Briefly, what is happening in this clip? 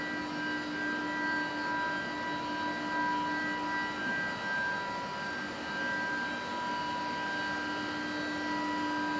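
Long-bar induction hardening and tempering line running: a steady high-pitched whine of several held tones over an even mechanical hum.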